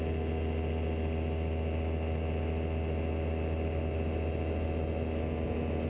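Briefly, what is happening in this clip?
Paramotor engine and propeller running steadily at cruise, a constant engine tone close behind the listener.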